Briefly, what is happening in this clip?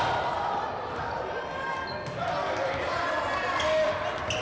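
Basketball being dribbled on a hardwood gym floor with repeated bounces, alongside scattered voices in an echoing gym.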